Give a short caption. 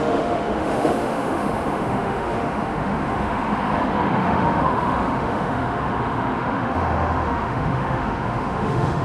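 Train running through a multi-track station yard: a steady rumble.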